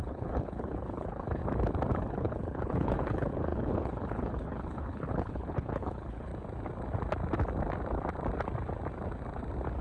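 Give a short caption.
Casablanca Wailea ceiling fan running.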